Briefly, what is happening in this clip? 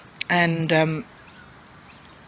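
A woman's breath drawn in through the nose.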